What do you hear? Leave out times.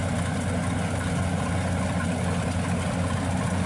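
Kubota DC-95 rice combine harvester running steadily as it cuts and threshes rice: a constant engine drone with a broad mechanical rush, growing gradually louder.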